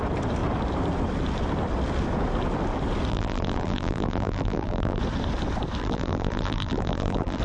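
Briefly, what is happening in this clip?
Loud, steady wind noise buffeting the microphone of a camera riding along on a moving gravel bike.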